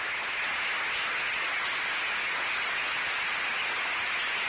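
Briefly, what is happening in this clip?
Audience applauding steadily, a dense, even clapping with no let-up.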